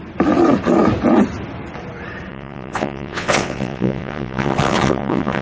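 Knocks, bumps and scraping as a plastic Bosch GAS 15 wet/dry vacuum and its hose are handled and lifted out of a cardboard box, in several separate strikes over the last three seconds. A louder, unclear noise of about a second comes about half a second in.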